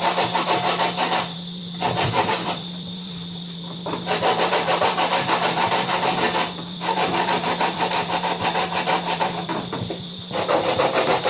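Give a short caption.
Fresh corn cob rubbed up and down on the fine holes of a stainless steel box grater.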